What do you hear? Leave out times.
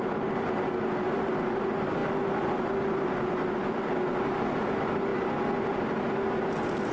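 The car ferry Koningin Beatrix under way: a steady drone from its engines and machinery.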